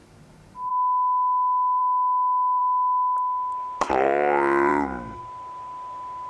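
Steady 1 kHz test-tone beep of a TV colour-bar test card, starting about a second in: the signal that a channel is off the air. From about four seconds in, a warbling pitched sound with many overtones plays over the tone, which carries on more quietly underneath.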